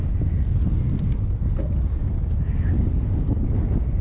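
Wind buffeting the camera microphone on a mountain bike going down a dirt trail, over a dense low rumble from the tyres, with a few sharp clicks and rattles from the bike.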